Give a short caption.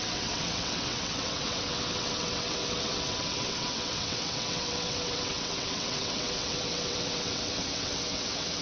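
PET bottle recycling line machinery running, its centrifugal blower and air ducting giving a loud, steady rush of air with a few faint steady hums beneath.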